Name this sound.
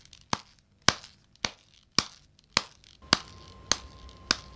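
footsteps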